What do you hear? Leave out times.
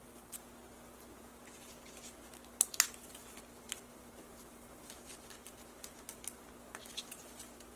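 Photocards being slid into clear plastic binder pocket pages: faint rustling with a few sharp plastic clicks.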